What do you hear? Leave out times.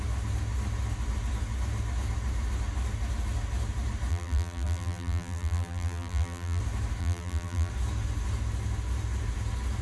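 1969 Chevelle SS 396 big-block V8 on Holley Terminator Stealth fuel injection, idling steadily at about 930 rpm with a deep, even rumble.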